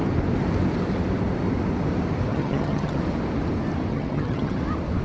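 Wind buffeting the microphone: a steady low rumbling rush.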